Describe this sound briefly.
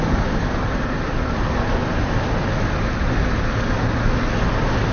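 Steady road noise of a car driving, heard from inside the cabin.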